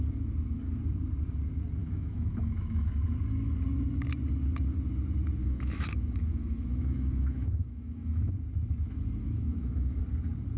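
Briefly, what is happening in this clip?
Suzuki Samurai's four-cylinder engine running at low revs as the 4x4 crawls along a rough dirt track, its pitch rising and falling a little with the throttle over a heavy low rumble. A few brief knocks come through along the way.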